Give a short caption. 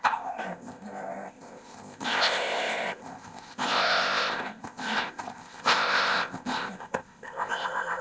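Dogs vocalising in quick succession.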